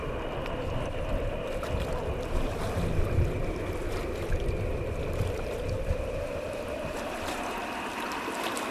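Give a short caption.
Ambient water soundscape.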